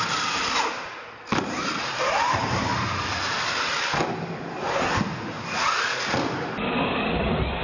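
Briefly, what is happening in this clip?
Radio-controlled monster truck's motor whining, its pitch rising and falling as it is throttled on and off, with tyre noise on concrete and a few sharp thuds from the truck landing and tumbling.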